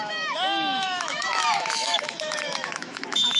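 Several voices shouting and cheering as a goal is scored, with a run of sharp claps through the middle and a short whistle blast near the end.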